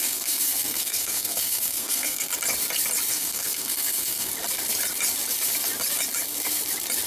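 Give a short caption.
Raw glutinous rice and Chinese sausage sizzling in a wok in the sausage's own rendered fat, with a metal spatula continually scraping, turning and tossing the grains against the pan, giving a steady hiss dotted with small scrapes and clicks.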